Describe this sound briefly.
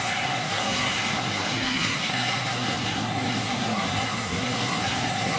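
HO scale model freight cars rolling steadily along curved track: a continuous rattle of small wheels on the rails.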